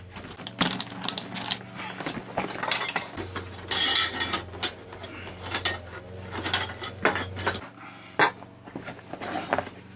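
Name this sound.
hand tools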